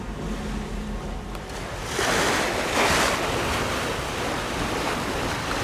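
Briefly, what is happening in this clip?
Strong wind buffeting the microphone beside choppy water: a loud rushing noise that swells and drops in gusts.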